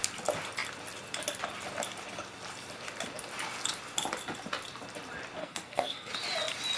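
Great Dane chewing and gnawing a raw sheep shoulder: irregular crunches and clicks of teeth on meat and bone. A brief high squeak is heard about five and a half seconds in.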